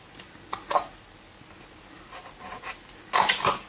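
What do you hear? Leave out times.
Small clicks and taps from handling a plastic glue bottle and paper pieces on a cutting mat, with fingernails on plastic and card.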